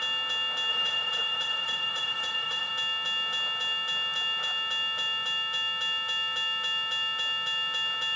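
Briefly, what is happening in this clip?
Railroad grade-crossing bell ringing rapidly and steadily as the crossing activates for an approaching train.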